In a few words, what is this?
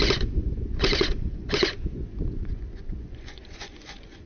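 airsoft gun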